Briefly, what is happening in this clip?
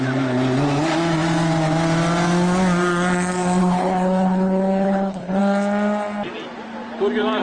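Hatchback rally cars running flat out on a hill climb. First one engine holds a high, steady pitch after an upshift.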